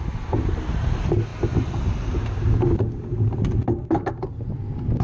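Wind rumbling on the microphone of a camera on a moving bicycle, with scattered sharp clicks and rattles from the bike, more frequent in the second half.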